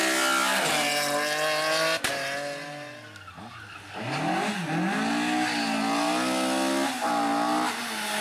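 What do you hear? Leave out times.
Rally cars, BMW 3 Series among them, driven hard one after another through a corner.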